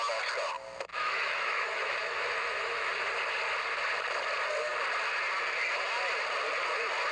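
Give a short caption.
CB radio receiver on sideband.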